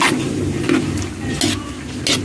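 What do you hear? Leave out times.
Metal spatula scraping and clanking against a metal wok while stir-frying cabbage and carrots, over a steady sizzle.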